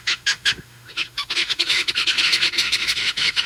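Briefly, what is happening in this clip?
Several male helmeted guinea fowl calling together.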